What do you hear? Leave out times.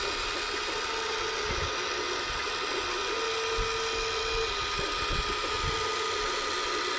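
Electric motor and gears of a toy radio-controlled forklift whining steadily as its forks lift a concrete block, with a tone that comes and goes a few times.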